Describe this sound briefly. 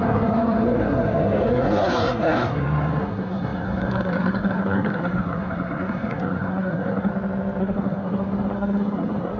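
Several small racing engines of the snowmobiles and bikes on the ice, running as a steady drone.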